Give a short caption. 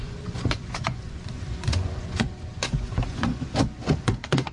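Wooden pole jabbed into the hole of a hollow plastic float, knocking and scraping against it in an irregular string of short knocks, over a steady low rumble.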